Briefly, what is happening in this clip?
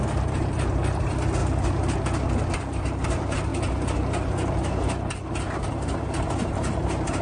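A John Deere 5045 tractor's diesel engine runs steadily under load while the potato harvester it pulls clatters continuously, its chain webs and elevator rattling as they lift soil and potatoes.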